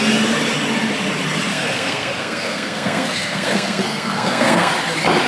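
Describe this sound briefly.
Radio-controlled monster trucks racing on a concrete floor: their electric motors whine, rising and falling in pitch, with several sharp knocks as the trucks hit the ramps.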